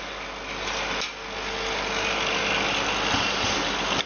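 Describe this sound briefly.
An automatic bottle filling and capping line running: steady machine noise with a motor hum and scattered clicks and clatters.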